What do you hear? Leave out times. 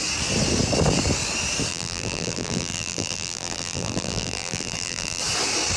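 A car wash's high-pressure spray wand jetting onto a foam-covered car body, a steady hiss.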